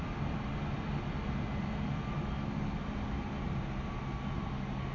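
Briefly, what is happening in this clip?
Meitetsu 3100 series electric train running at speed, heard from aboard the car: a steady rumble of wheels on rail with the whine of its Toshiba IGBT VVVF traction motors.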